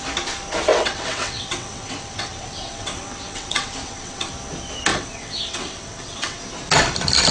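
Wooden gears, arms and levers of a Clayton Boyer Celestial Mechanical Calendar giving faint scattered clicks and ticks as the mechanism is worked, with a sharper click about four and a half seconds in. Near the end a louder, rustling mechanical sound starts.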